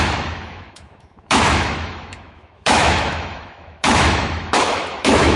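Magnum Research Desert Eagle .50 AE pistol firing six very loud shots, slow at first and then quicker toward the end. Each report rings and fades off the concrete walls of an indoor range.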